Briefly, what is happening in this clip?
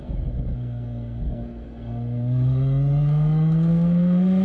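Porsche 718 Spyder's naturally aspirated 4.0-litre flat-six with sports exhaust cruising at a steady note.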